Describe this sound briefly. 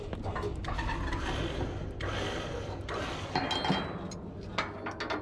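The roll-off truck's winch cable hook is worked free of the dumpster's pull eye, giving metal clanking and rattling with several sharp clinks.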